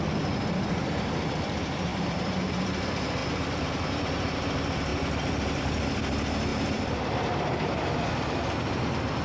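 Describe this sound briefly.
Steady motor-vehicle noise with a low hum that shifts in pitch now and then.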